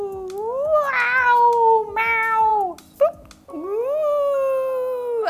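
A woman imitating a cat with long, drawn-out, wavering meows, about three in a row, the last one rising and then slowly falling.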